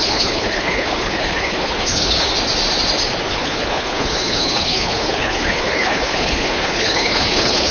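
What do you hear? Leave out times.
Outdoor nature ambience.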